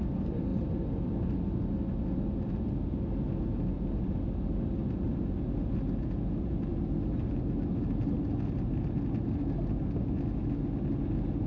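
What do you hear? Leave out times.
Steady in-cabin noise of an Airbus A220 in climb, heard beside the wing. Its Pratt & Whitney PW1500G geared turbofan engine and the rushing airflow make a constant low rumble, with a faint steady hum above it.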